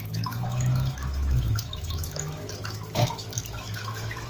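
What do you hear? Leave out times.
Small water drips and trickling at an aquarium's water surface.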